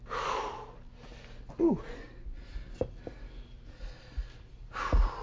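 A man breathing hard after a set of dumbbell shoulder raises: a loud exhale about half a second in and another near the end, with a short falling grunt about one and a half seconds in. A sharp click comes midway and a low thump near the end.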